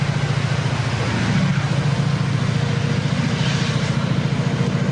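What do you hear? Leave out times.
A diesel freight train led by four EMD SD70 locomotives and a CN SD75 passes close.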